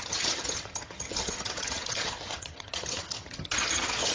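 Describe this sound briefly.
A clear plastic bag crinkling and small black plastic connector housings clattering onto a cutting mat as they are tipped out.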